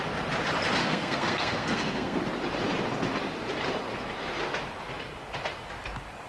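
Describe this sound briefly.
Siemens Desiro diesel multiple unit running by and away.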